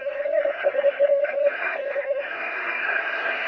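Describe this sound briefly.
Amateur radio transceiver receiving the FO-29 satellite downlink: steady receiver hiss with a single CW tone that wavers slightly in pitch.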